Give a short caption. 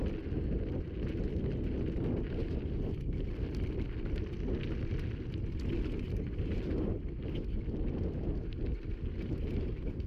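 Mountain bike riding fast down a rough dirt and stone trail: tyres rolling over the loose surface and the bike rattling over bumps, with wind rushing over the camera microphone.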